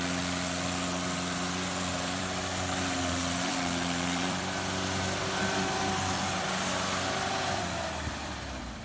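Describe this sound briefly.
Mahindra 575 DI XP Plus tractor's four-cylinder diesel engine revving hard under heavy load while hauling a loaded sand trolley.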